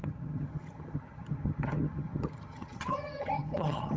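Rumbling noise and a few knocks on a phone microphone, then a child's high-pitched voice calling out briefly about three seconds in.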